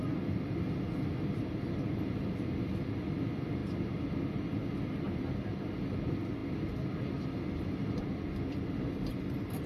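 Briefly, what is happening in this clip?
Steady cabin noise of a Boeing 737-800 taxiing: the low rumble of its CFM56 engines at taxi power mixed with a constant hum, heard from inside the cabin.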